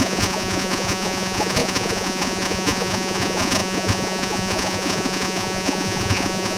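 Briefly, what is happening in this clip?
Kegon Falls and the rocky cascades below it: water falling and rushing in a loud, steady, unbroken roar.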